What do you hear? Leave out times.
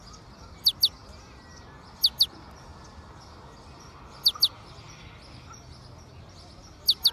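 Birds chirping.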